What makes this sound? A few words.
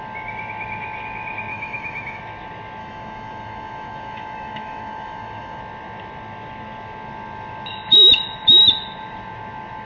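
bald eagle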